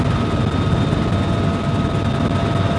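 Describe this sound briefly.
UH-1Y Venom helicopter in flight.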